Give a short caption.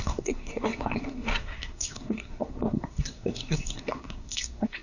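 Close-miked biting and chewing of a Baskin-Robbins ice jeolpyeon, a frozen rice cake filled with red-bean ice cream: a dense, irregular run of quick mouth clicks and crackles.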